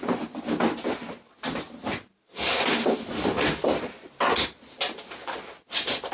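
A Neapolitan mastiff and another dog play-wrestling on a wooden floor: irregular scuffles, bumps and mouthing noises in short bursts, with one sharper, louder sound about four and a half seconds in.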